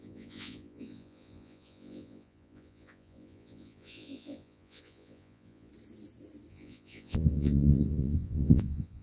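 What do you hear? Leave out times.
Insects chirring: a steady, high-pitched, fast-pulsing drone.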